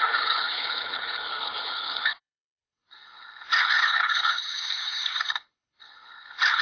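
Camel vocalising: a rough, noisy call of about four seconds that stops abruptly, then two shorter calls that are nearly identical, each turning loud partway through.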